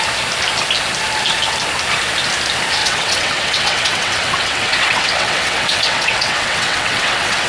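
Light rain: scattered drips ticking close by over a steady hiss.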